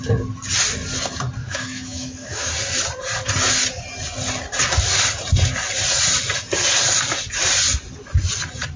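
Hands rubbing and squeezing flour into ghee in a plastic bowl: faint, irregular rustling strokes, with a couple of dull knocks, the first about five and a half seconds in.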